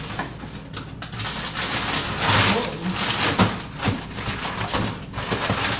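Rustling and knocking of kitchen items being handled as ingredients are gathered: a run of knocks and clatter, with a rustle that swells about one and a half to two and a half seconds in.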